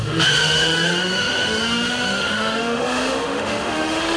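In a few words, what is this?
race car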